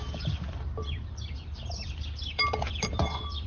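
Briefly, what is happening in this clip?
Metal spoon stirring chopped vegetables in a glass bowl, with a steady low rumble and many small scrapes and clinks.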